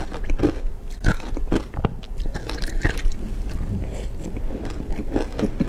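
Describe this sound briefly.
Close-miked biting and crunching of soft, powdery shaved ice, a dense run of crackly crunches, with a metal spoon scraping and digging through the ice in the bowl.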